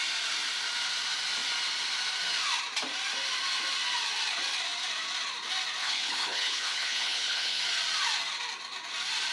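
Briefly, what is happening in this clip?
Small motorised can opener running on a can with a steady mechanical whirr of its gear drive. The pitch wavers and the sound dips briefly a few times. The opener is failing to cut the lid open.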